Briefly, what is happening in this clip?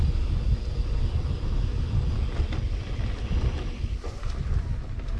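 Wind buffeting the microphone of a camera riding along on an electric mountain bike descending a trail, with scattered clicks and rattles from the bike over rough ground.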